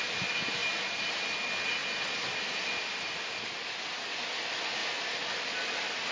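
Lionel O gauge model trains running on three-rail track: a steady rolling rush of metal wheels and electric motors, with a thin high whine that fades out about halfway through.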